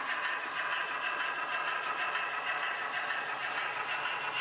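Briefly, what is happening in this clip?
Model railway locomotive running along the track: a steady electric motor whine that drifts slightly in pitch, with a fine rattle of wheels on the rails.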